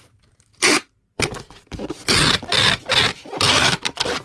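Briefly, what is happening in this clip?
A cardboard shipping box filled with packing peanuts being handled and packed.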